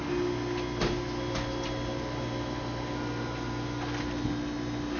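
Steady hum of a convenience store's machinery, its refrigerated drink coolers and ventilation, holding a few fixed tones over a low drone, with a few faint clicks.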